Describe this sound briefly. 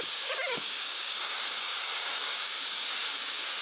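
Brazing torch flame hissing steadily with a thin high whistle while a copper joint on the TXV is brazed.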